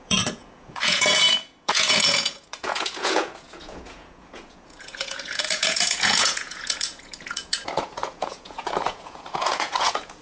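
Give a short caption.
Kitchen clatter: dishes and utensils knocked and set down on a counter.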